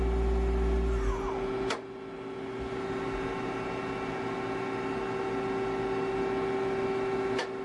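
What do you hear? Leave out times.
2011 Star SG-42 Swiss-type CNC automatic lathe running, with a steady hum and tone throughout.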